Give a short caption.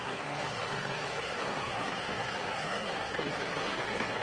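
The diesel engine of a 1991 Dresser TD8G crawler dozer runs steadily as the dozer drives off on its tracks.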